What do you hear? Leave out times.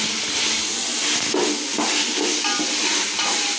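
Onions, green chillies and freshly added chopped tomatoes sizzling in oil in a metal pot while a spoon stirs them, scraping and knocking irregularly against the pot's sides. The knocks are the loudest sounds. This is the tomato-sautéing stage of a biryani masala.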